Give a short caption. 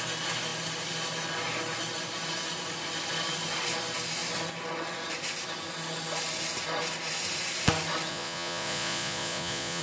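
Oxy-fuel cutting torch hissing steadily as it burns a hole through a thick steel boom beam.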